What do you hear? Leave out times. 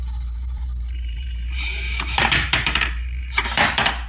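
Homemade Arduino kicking machine of 3D-printed parts on metal rods.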